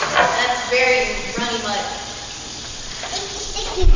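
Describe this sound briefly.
Young children's high voices chattering and calling out as they play.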